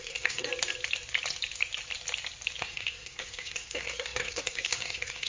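Chunks of tuna frying in hot oil in a nonstick pan: a steady sizzle with dense crackling pops. Now and then a spatula clicks and scrapes against the pan as the pieces are moved.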